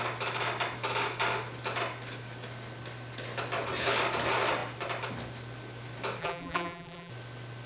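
Sheets, duvet and pillow rustling in several bursts as a person tosses and turns on a bed and plumps the pillow, the longest burst about halfway through, over a steady low hum.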